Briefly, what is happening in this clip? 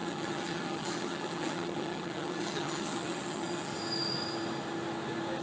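KiHa 120 diesel railcar heard from inside the car while under way: steady engine and running noise with a constant drone tone.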